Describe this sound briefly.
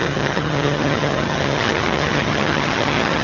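New Shepard booster's BE-3 rocket engine firing on the launch pad just after ignition, a steady loud rushing noise as it builds thrust before lift-off.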